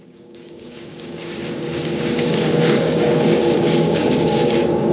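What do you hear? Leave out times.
Toto toilet flushing.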